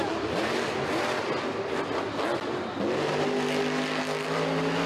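Grave Digger monster truck's engine revving up and down. About two and a half seconds in it gets louder and holds steady at high revs.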